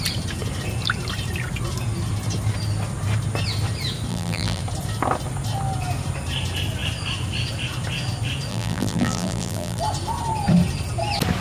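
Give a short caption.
Birds chirping and calling, many short chirps and quick whistled glides.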